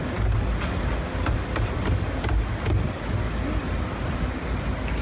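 Rear-loader garbage truck's engine running steadily, with about five sharp knocks and bangs in the first three seconds as a litter bin's inner container is tipped and banged against the rear hopper to empty it.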